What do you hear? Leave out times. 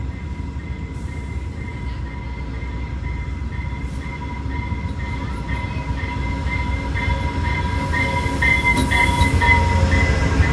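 VIA Rail passenger train, a Genesis diesel locomotive hauling LRC coaches, pulling into the station; its rumble grows steadily louder as it nears, with a steady high-pitched squeal over it.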